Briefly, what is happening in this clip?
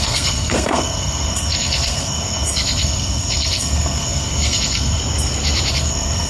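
Crickets chirping in a steady, even pulse at night.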